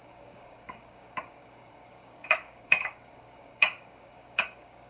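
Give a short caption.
A spoon clicking against a small ceramic bowl while stirring cooked rice into saffron water: a few faint taps.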